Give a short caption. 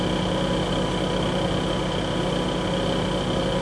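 Steady background hum and hiss with a faint constant high whine, unchanging throughout, with no distinct sound events.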